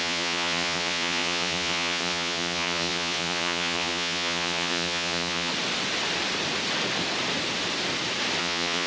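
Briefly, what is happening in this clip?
Beehive Falls waterfall running full with rain, a steady rush of water splashing off the rocks.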